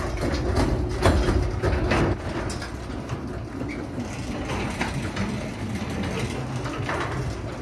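Chamberlain MyQ garage door opener raising a tall sectional garage door on its first run after installation. The motor drones steadily while the door rolls up its tracks with scattered clicks and rattles.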